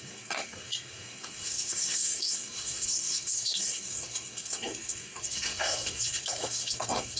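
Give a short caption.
Food sizzling in hot oil in a wok.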